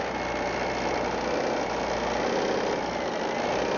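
Bernina B 790 sewing machine running steadily, stitching a hem along the folded edge of a cotton napkin.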